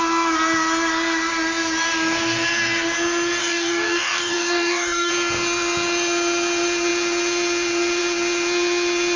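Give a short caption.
Dremel rotary tool spinning a reinforced cutting wheel on a locking hub with a steady high-pitched whine.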